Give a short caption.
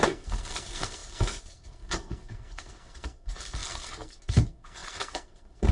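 A cardboard hobby box of trading cards being opened and its foil packs pulled out and set down on a table: rustling and crinkling broken by several knocks.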